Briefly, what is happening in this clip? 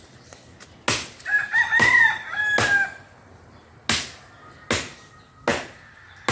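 Hand tool chopping into a tree trunk.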